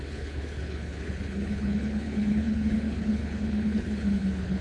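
Steady low outdoor rumble, with a low steady hum that comes in about a second in and swells slightly, like an engine nearby.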